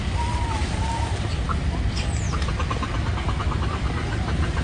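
Outdoor ambience with a steady low rumble. Animal calls sound over it: two short arched calls in the first second or so, a high falling whistle a little past two seconds in, then a fast run of chirps, about eight a second, through the second half.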